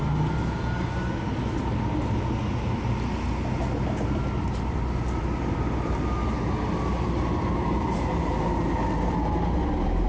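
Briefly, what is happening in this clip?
Tram's electric traction drive whining and rolling over the rails.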